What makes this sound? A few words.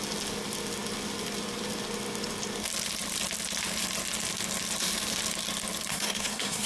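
frying meat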